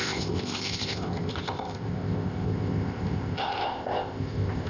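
Rice being tipped into a pot of boiling water and stirred: crackling, rattling and scraping, with a couple of louder rattles near the end, over the steady low rumble of the pot on the stove.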